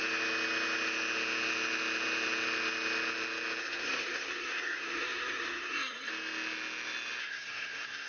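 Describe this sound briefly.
A Dremel rotary tool's abrasive cutoff wheel grinding through a steel rod turning in a Sherline mini lathe, with both motors running at a steady pitch.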